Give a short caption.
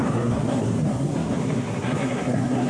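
Union Pacific steam locomotive working a heavy freight upgrade.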